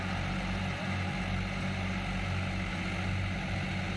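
Swaraj tractor diesel engines run steadily under load as one tractor tows another that is stuck in sand with a loaded trailer. The sound is a steady low drone that dips briefly about a second in.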